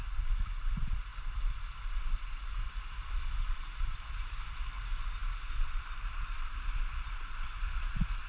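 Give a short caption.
Small rocky mountain stream running with a steady rush, overlaid by wind buffeting the microphone in low, irregular gusts.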